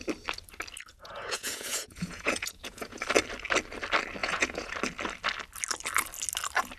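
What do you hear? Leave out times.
Close-miked mouth sounds of a person chewing food, a dense run of small crunchy, wet clicks.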